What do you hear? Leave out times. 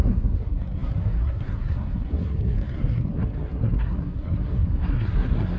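Outboard boat motors running steadily at trolling speed, a continuous low rumble, with wind buffeting the microphone in uneven gusts.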